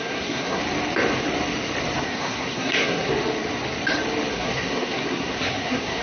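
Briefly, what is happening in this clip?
Wooden rolling pin rolling dough out thin on a wooden board: a soft steady rolling noise with a few light clicks and knocks scattered through it.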